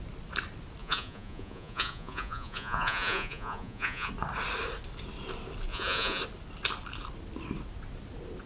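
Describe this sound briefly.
A person chewing mouthfuls of rice with stir-fried chopped chillies close to the microphone: a string of short, irregular wet chewing and biting sounds.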